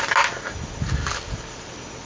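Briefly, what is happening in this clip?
Hollow white plastic fuel tank of an HPI Baja 5B being handled and turned over in the hands: a string of irregular light knocks and rubbing sounds, a few with a dull thud.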